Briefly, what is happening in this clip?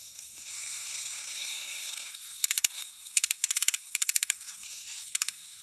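Battery-powered Trackmaster Hyper Glow Thomas toy engine's small electric motor whirring as its wheels spin.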